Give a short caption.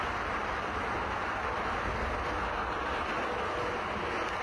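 Steady rushing of water as a rider slides feet-first down an enclosed water-slide tube.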